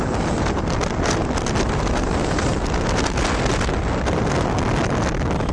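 Loud, steady wind buffeting the microphone of a moving motorcycle, with engine and road noise underneath.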